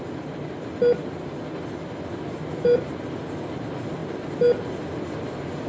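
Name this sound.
heart monitor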